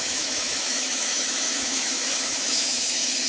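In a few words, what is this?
steam locomotive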